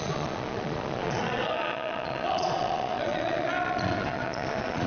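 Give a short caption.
Basketball bouncing on a wooden court floor, with players' voices calling out, echoing in a large sports hall.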